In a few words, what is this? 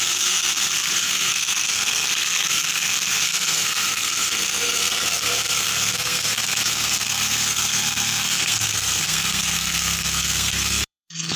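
frying food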